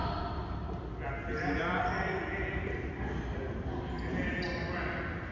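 Indistinct voices of players and coaches calling out across a large gym, echoing off the hall, with the general shuffle of a practice going on.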